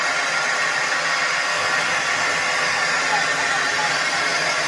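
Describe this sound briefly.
Steam hissing steadily from the standing narrow-gauge steam locomotive U46.101.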